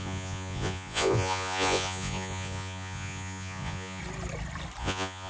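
Shallow river water trickling at a sandy bank. A sudden loud thump comes about a second in, and a short knock near the end.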